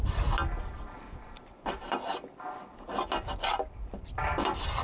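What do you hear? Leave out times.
Knife slicing potatoes on a metal plate.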